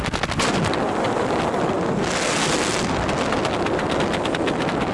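Wind buffeting a helmet camera's microphone during flight under an open parachute canopy: a loud steady rush broken by rapid fluttering pulses, gusting harder about two seconds in.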